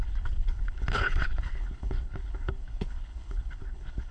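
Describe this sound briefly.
Horse walking on a leaf-covered dirt trail, its hoofbeats heard from the saddle as a steady run of soft clicks over a low rumble.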